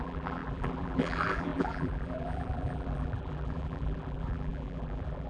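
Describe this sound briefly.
City street ambience: a steady low rumble of distant traffic.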